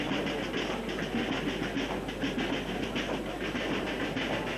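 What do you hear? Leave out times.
Dense, steady crowd noise from a large gathering on the move, with many irregular sharp knocks and clicks, such as feet and hands, scattered all through it.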